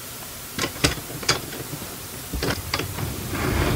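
Light metallic clicks and knocks as an aluminium planer carriage's linear bearing blocks are fitted onto steel guide rods, with a brief sliding rasp about three and a half seconds in as the carriage slides down the rods.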